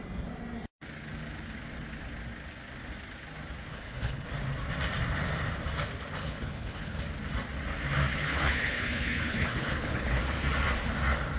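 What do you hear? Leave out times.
Street traffic and a Bombardier Flexity 2 tram running along the street, with a rising electric whine as the tram gets under way.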